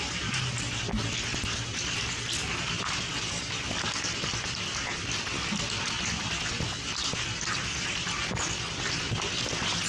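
Rain falling on shallow standing water: a steady hiss with many scattered, sharp drop splashes on the surface.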